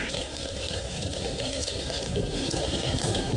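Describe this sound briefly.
Mountain bike rolling at speed along a dirt singletrack: a steady rumble of knobbly tyres on packed dirt and gravel, with the bike's frame and drivetrain clattering and a few sharp knocks over bumps.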